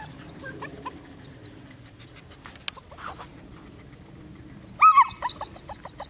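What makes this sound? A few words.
puppy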